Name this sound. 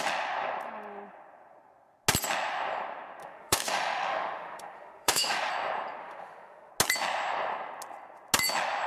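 pistol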